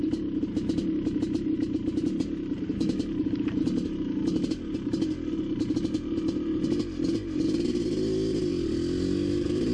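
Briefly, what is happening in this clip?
Maico 700 dirt bike engine running under changing throttle while riding a rough trail, with rattles and scraping from the bike and brush.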